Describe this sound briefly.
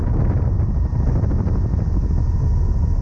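Helicopter in flight, heard from on board: steady rotor and engine noise with a deep thrum and a faint steady whine.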